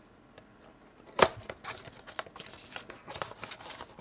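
Hands opening a small cardboard card-game box: one sharp snap of cardboard about one and a half seconds in, then light clicks and rustling of cardboard and packaging.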